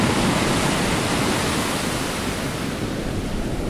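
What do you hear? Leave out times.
Ocean surf.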